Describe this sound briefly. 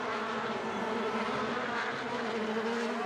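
Rally car engines at high revs under hard acceleration, the pitch climbing and falling back at each gear change as the cars pass.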